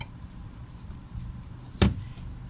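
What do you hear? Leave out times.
Handling of a FlySky FS-i6 radio transmitter: scattered clicks of its keys and toggle switches, a few short runs of beeps, and rustling and knocks as hands move it about.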